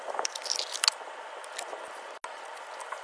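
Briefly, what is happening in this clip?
Scattered sharp metallic clicks and rattles of brake pads being seated into the steel retaining clips of a front brake caliper bracket.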